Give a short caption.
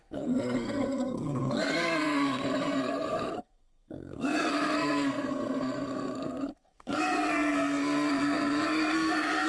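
Wild boar calling.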